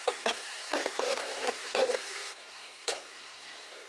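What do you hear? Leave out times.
Pork ribs frying in sauce in a hot wok: a loud, steady sizzle, with the spatula scraping and clicking against the wok as the ribs are stirred.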